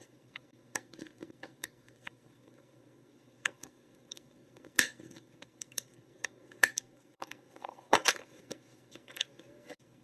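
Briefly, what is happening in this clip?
Small plastic toy train parts being handled: irregular clicks and taps of plastic wheels and a truck body knocking against each other and the table, with a faint steady hum beneath.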